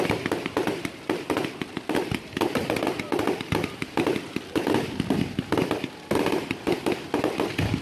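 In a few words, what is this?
fireworks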